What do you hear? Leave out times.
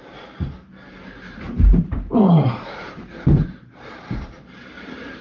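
A man panting hard and grunting through burpees.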